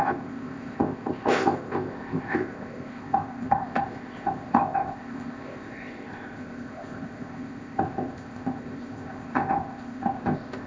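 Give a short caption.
Metal spatulas clanking and scraping on a hibachi griddle, in irregular flurries of ringing clacks, over a steady low hum.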